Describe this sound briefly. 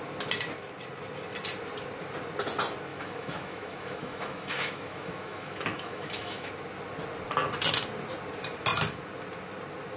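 Hammer blows on a steel anvil, forging metal for a knife. A few scattered strikes come first.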